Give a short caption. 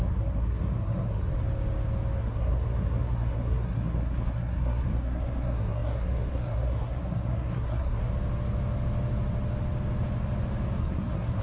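Scania N230UD double-decker bus's five-cylinder diesel engine, heard from inside the upper deck.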